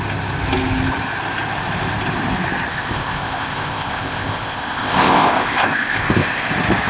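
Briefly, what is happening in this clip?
A 2004 Jeep Wrangler Rubicon's 4.0-litre straight-six engine running steadily at low idle as the Jeep crawls down over rock.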